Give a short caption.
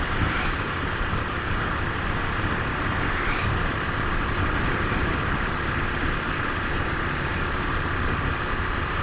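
Steady road-traffic noise: motor-vehicle engines running continuously, without a break.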